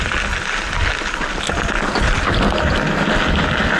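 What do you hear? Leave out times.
Wind buffeting the microphone while a bicycle rides over a rough dirt track, a gusty rumble with a few sharp clicks and rattles from the bike.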